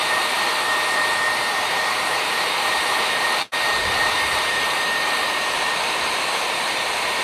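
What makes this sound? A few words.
hair dryer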